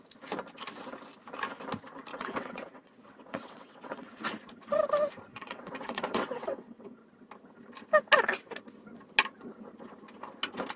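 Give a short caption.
Sped-up time-lapse sound of pinball playfield work: a rapid patter of clicks, taps and rattles as rubber rings, posts and plastics are handled.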